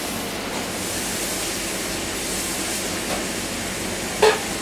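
Tap water running steadily into a basin of lotus seeds being rinsed, with a sharp clunk near the end.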